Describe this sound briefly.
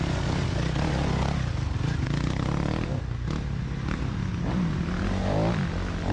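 Off-road racing dirt bikes revving hard as they pass one after another, the engine pitch rising and falling with the throttle.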